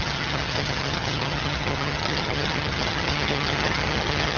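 1929 Ford Trimotor's three radial engines running as the airplane taxis: a steady low drone with propeller noise over it.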